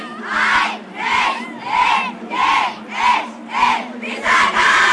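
A group of schoolchildren chanting together in unison: six short shouts in a steady rhythm, a little over half a second apart, ending in one long cheer.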